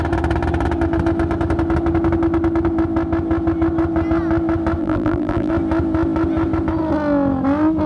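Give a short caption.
Toyota Mark X 250G's 2.5-litre V6 engine held at high revs during a stationary burnout, the rear tyres spinning in thick smoke.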